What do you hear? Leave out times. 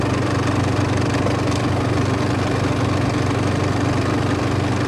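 Bus engine running steadily, heard from inside the passenger cabin: a constant low hum with steady tones that holds the same level throughout.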